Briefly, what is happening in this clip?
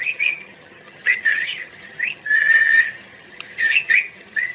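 Budgerigar whistling and chirping in short calls.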